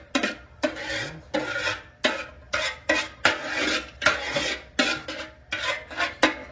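Metal spoon scraping and stirring against the bottom of a large aluminium stockpot, in quick irregular strokes about two a second, working pork fat around the pan as it melts.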